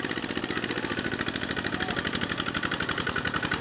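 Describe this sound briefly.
Single-cylinder diesel engine of a two-wheel walking tractor chugging steadily under load as it drags a loaded trailer through deep mud.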